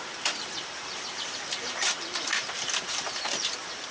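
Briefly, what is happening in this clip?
Irregular sharp clicks and knocks from pots, utensils and firewood being handled at a wood fire, a few of them loud, over a faint steady high hiss of insects.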